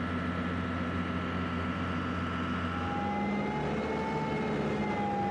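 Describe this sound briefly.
Diesel engine of a tractor-driven forestry yarder idling.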